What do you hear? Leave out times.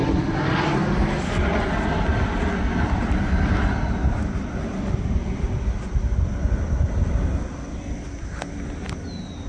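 An airplane passing over.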